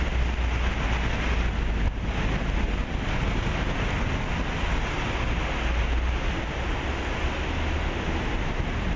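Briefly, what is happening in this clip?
Torrential typhoon rain pouring steadily.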